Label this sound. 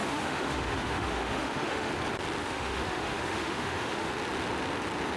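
rushing water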